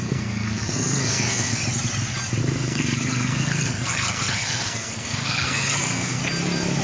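Electric 4WD RC off-road buggies racing, their motors giving a high-pitched whine that rises and falls as cars pass, several times over, above a steady low hum.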